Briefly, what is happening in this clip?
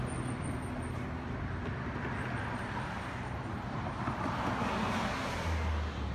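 Street traffic: cars and buses passing one after another, each swelling and fading, over a low steady engine hum.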